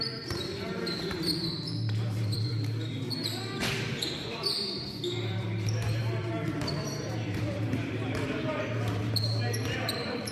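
Basketball game on a wooden gym floor: sneakers squeaking, a ball bouncing, and players' voices echoing in a large hall. A low hum comes and goes.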